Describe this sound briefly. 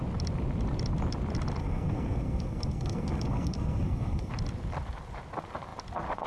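Mountain bike riding over a rough dirt trail: steady rumble of wind on the microphone and tyres on the ground, with bursts of rattling and knocks over bumps.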